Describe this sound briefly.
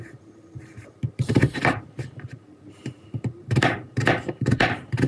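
Chef's knife slicing onion and potato on a cutting board: sharp knocks of the blade on the board in irregular runs.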